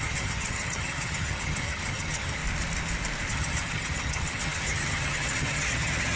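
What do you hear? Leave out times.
Typhoon wind gusting at a window.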